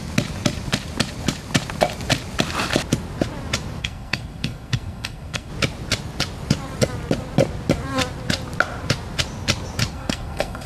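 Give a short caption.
Wooden pestle pounding chopped herbs in a wooden mortar.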